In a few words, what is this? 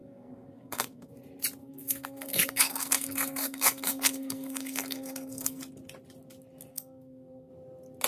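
coins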